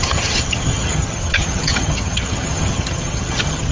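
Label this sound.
spoon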